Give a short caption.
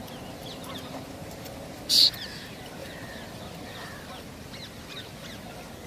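Steady wind noise buffeting the microphone.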